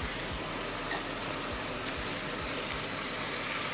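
Chicken pieces sizzling in olive oil in a steel frying pan, stirred with a spatula; a light click about a second in.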